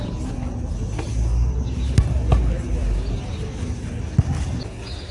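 Sharp thuds of a football being struck and caught in a goalkeeper's gloves, in close pairs a fraction of a second apart: one pair at the start, a louder pair a little past the middle, and a single thud near the end.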